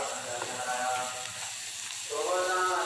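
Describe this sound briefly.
Capsicum and tomatoes sizzling in a steel kadai while a wooden spatula stirs them.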